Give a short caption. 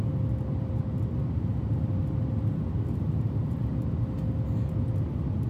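Boeing 737 MAX 9 cabin noise from a window seat by the wing: a loud, steady low rumble and whoosh of the CFM LEAP-1B engines and airflow during the climb after takeoff.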